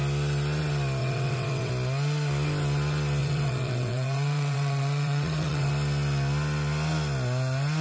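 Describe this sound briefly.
Chainsaw cutting into a large tree trunk.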